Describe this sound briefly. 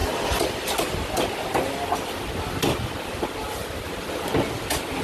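A cleaver striking a thick wooden chopping block: a string of sharp, irregularly spaced knocks, several in quick succession, over a steady low background noise.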